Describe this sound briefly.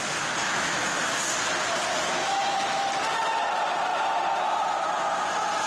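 Ice hockey rink ambience during a game.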